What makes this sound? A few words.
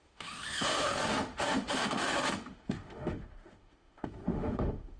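power tool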